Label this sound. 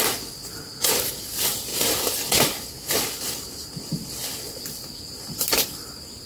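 hoe digging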